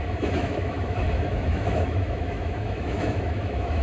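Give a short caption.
Kanto Railway 2300 series diesel railcar under way, heard from the driver's cab: a steady low engine drone with scattered clicks of the wheels over the rail.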